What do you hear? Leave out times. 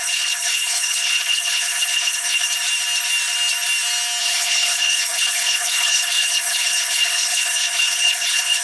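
Hydraulic forging press running, a faint steady machine whine, while its flat dies draw out a hot steel billet.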